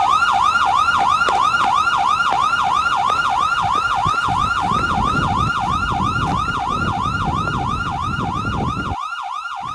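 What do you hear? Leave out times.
Emergency-vehicle siren: one slow wail that falls and rises again.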